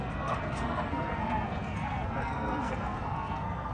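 Steady murmur of a ballpark crowd, with a few faint, drawn-out voices calling out.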